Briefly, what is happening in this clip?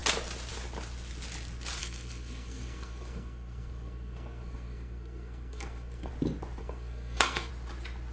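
A cardboard trading-card box and its wrapping are handled and opened by hand: scattered rustles and scrapes with a few sharp clicks, over a steady low hum.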